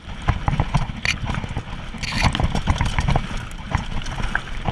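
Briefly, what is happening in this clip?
Mountain bike descending a loose gravel trail: tyres crunching over stones and the bike clattering and rattling over the bumps, in a constant irregular run of knocks.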